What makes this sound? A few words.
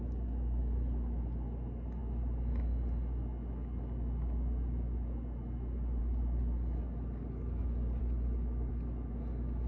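machine hum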